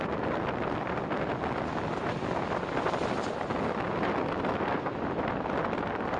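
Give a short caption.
Steam locomotive hauling a passenger train, its exhaust and running noise a continuous rush as it approaches and passes. Wind buffets the microphone throughout.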